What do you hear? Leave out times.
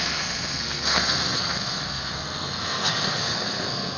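Volvo Bv202 tracked amphibious vehicle's engine running as it drives through shallow flood water.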